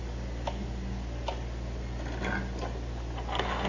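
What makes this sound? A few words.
sewing handling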